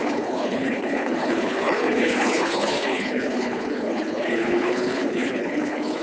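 A pack of NASCAR Cup Series stock cars' V8 engines going by at race speed, several engine notes overlapping, rising in pitch about two seconds in as the cars accelerate past.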